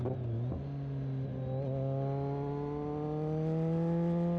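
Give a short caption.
BMW K1300R's inline-four engine breathing through an AC Schnitzer aftermarket exhaust while riding, its pitch rising and falling with the throttle.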